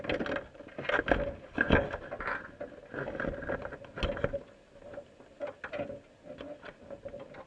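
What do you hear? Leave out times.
Crabs' shells and legs clicking, tapping and scraping against the camera housing and the wire mesh of a crab pot, heard underwater: irregular sharp clicks throughout over a steady hum.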